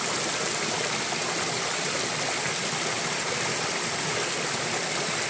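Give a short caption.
Shallow stream running over rocks, a steady rush of water close to the microphone.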